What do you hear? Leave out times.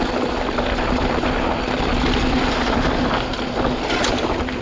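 A 2020 Canyon Spectral AL 6.0 full-suspension mountain bike riding fast down a dirt trail, heard from a chest-mounted camera: continuous tyre noise on the ground with the bike and chain rattling, many sharp clicks and knocks over bumps, and a steady low hum underneath.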